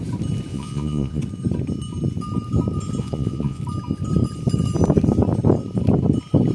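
A large herd of goats jostling round a water trough: a dense shuffle and knocking of hooves and bodies, growing louder about two-thirds of the way in, with bells ringing thinly above it.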